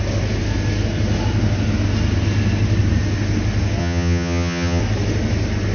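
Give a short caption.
Supermarket background noise: a steady low mechanical hum with no breaks, with faint distant voices.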